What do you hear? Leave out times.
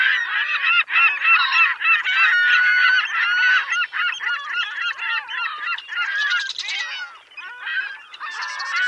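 A large flock of birds calling continuously, many short honking calls overlapping into a dense clamour.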